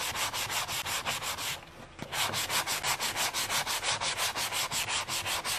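Sanding sponge rubbed briskly back and forth over the bare wooden barrel of a rolling pin by hand, in quick even strokes several a second, with a brief pause about two seconds in.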